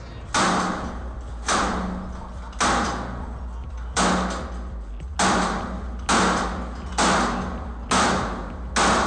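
Hammer blows on a chain-link gate's metal frame, about ten strikes roughly a second apart, each ringing briefly before the next.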